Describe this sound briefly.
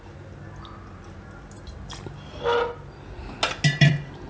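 Milk sauce pouring and dripping through a wire-mesh strainer into a steel bowl, fairly quiet.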